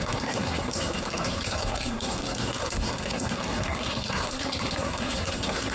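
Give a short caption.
Kitchen faucet running steadily into a sink, with a few knocks and splashes as hands move peaches in a pot of ice water.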